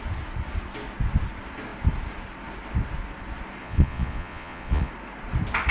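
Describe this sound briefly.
Eraser rubbing across a whiteboard, wiping writing off in repeated strokes.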